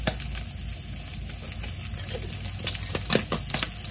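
Vegetables and sausage sizzling faintly in a frying pan, a steady hiss, with a few light clicks and taps, mostly near the end.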